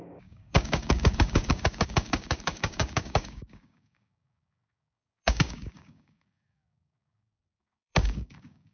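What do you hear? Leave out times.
AK-pattern rifles firing on full auto.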